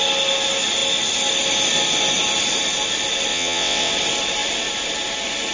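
Wind chimes ringing continuously, many overlapping held tones from mid to very high pitch, the strongest high up, over a steady hiss. The chimes are tuned to tinnitus frequencies for sound therapy.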